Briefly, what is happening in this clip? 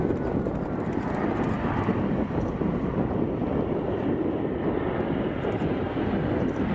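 Airbus A319 touching down and rolling out with its ram air turbine deployed: steady jet engine noise and rushing air.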